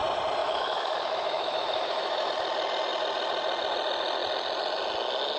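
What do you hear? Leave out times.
RC model Liebherr mobile crane at work: a steady engine-like drone with an evenly repeating warning beep.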